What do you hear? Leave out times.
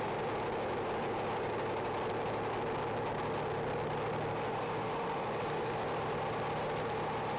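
Engine and road noise of a vehicle driving at highway speed, heard from inside the cab as a loud, steady drone with a constant hum.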